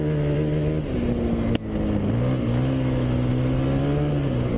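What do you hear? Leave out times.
KTM quad's single-cylinder four-stroke engine heard from the rider's seat, revving up and falling back again and again as the quad is ridden hard over snow. There is one sharp knock late on.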